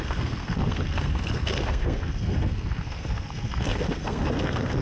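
Bicycle rattling and knocking over a rough dirt trail, with irregular sharp knocks from bumps and roots over a steady low rumble of tyres and wind on the microphone.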